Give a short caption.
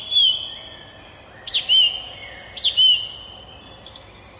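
Canada goose goslings peeping.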